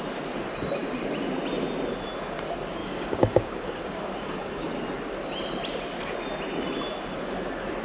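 Steady rush of running water, with short high bird chirps here and there. Two sharp knocks about three and a half seconds in stand out above it.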